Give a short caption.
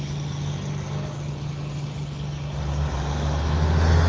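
Heavy trucks' engines rumbling low and steady as antique trucks drive past.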